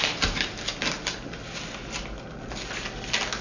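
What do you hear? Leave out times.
Airedale terrier puppy tearing and chewing packing tape off a cardboard box: irregular spells of ripping, crinkling and scratching on the cardboard, broken by short pauses.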